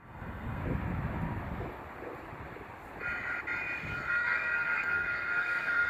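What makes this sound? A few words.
crossing bell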